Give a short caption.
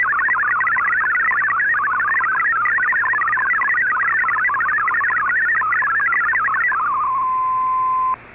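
MFSK digital-mode data broadcast heard through a shortwave receiver in AM.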